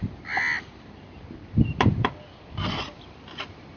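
A crow cawing twice, harsh and short, followed by a few sharp knocks and a brief scrape.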